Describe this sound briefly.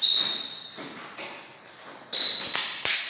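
Steel smallsword blades clashing and ringing in three short exchanges of blade contact, with a few sharp knocks in between.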